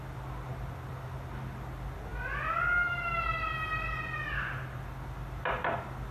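A domestic cat gives one long meow lasting about two and a half seconds, its pitch rising at first and then holding. Near the end come two sharp knocks in quick succession on the pan as the rice powder is tipped in.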